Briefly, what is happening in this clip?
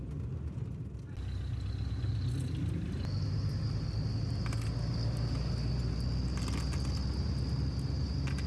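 Steady low rumble of a road vehicle.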